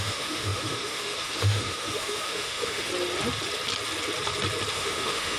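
Thick red chili sauce simmering and sizzling in a pot, a steady hiss, with a couple of faint clicks in the second half.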